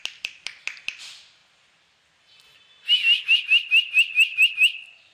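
A person calling dogs with mouth sounds: a quick run of six sharp clicks, then, after a short pause, nine short rising whistle chirps in a fast, even run of about five a second.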